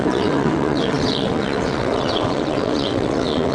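Birds chirping in short, repeated calls, roughly two a second, over a steady background hum.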